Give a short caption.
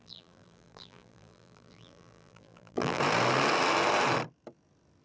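Traxxas Blast RC boat's electric motor spinning the propeller out of the water in two short bursts of throttle.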